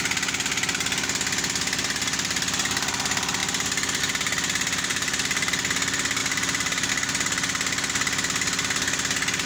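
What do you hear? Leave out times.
Engines of a portable borehole drilling rig and its drilling-water pump running steadily while the bit drills.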